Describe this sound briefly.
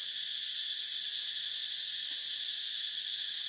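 Insect chorus in dry forest: a steady, high-pitched drone that holds unchanged throughout.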